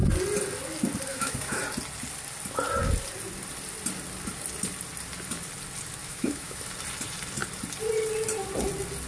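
Prawns, garlic and curry leaves frying in oil in a pan, with scattered small pops and crackles over a faint steady hiss. A loud low thump comes right at the start and a softer one about two and a half seconds in.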